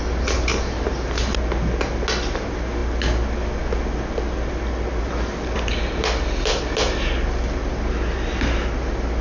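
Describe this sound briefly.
Clear PVC vinyl sheet being handled and flexed, giving scattered sharp crinkles and clicks, a few louder ones, over a low steady hum.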